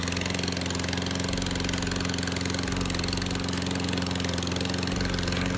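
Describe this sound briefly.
Walk-behind gas lawn mower's small single-cylinder engine running steadily at a constant speed with a loud muffler, freshly started after sitting unused for over a year.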